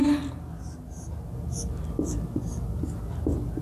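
Marker pen drawing on a white writing board: faint scratching strokes with a few light taps.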